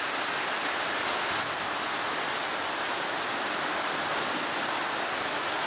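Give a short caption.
Heavy rain pouring down on a city street, a loud steady hiss.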